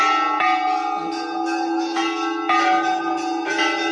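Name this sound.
temple bell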